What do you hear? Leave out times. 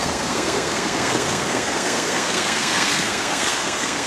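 Mediterranean surf: small waves breaking and washing foam up the shore and over a flat rock shelf, a steady rushing with no pause.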